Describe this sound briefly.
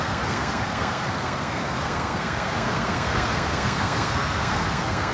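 Steady outdoor rumble and hiss with no distinct events, heaviest in the low end.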